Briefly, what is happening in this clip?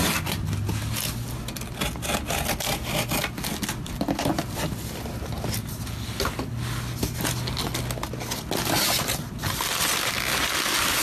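Cardboard shipping box being slit open with a box cutter and unpacked.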